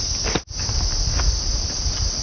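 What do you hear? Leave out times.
Outdoor rural ambience: a steady high insect drone over a low wind rumble.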